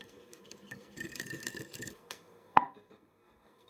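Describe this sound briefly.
Kitchen handling noises from tableware: a soft thump.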